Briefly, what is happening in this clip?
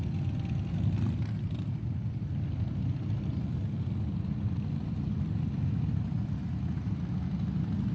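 Many motorcycle engines running together in a steady, dense low rumble with no single bike standing out.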